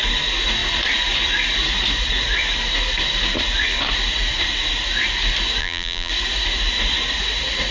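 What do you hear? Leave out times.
Forest ambience.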